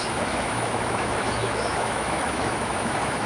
桃米溪, 桃米里Nantou County - Stream
Stream
Zoom H2n MS+XY